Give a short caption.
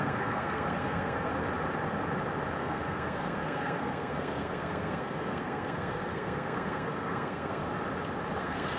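A car running steadily at low speed, engine hum and road noise.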